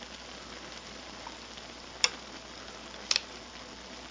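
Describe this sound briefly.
Steady sizzling hiss of water heating in a metal pot on a tabletop burner, with dry ramen noodles soaking in it. Three sharp clicks of chopsticks against the pot.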